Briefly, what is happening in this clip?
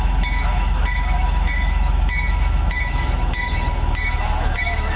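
Small diesel switcher locomotive No. 45 running its engine as it rolls slowly past close by.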